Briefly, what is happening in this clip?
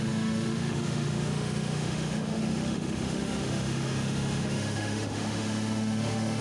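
A vehicle's engine running steadily while it drives along, heard from inside the passenger cab. Its pitch rises and falls a little as the speed changes.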